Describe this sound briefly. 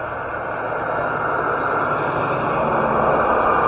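Single-car ET122 diesel railcar approaching along the track, its running noise getting steadily louder as it nears.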